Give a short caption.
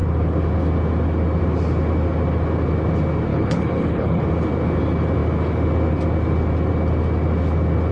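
Steady in-flight cabin noise of an Airbus A319 heard at a window seat: a constant low rumble of its IAE V2522-A5 turbofan engines and airflow.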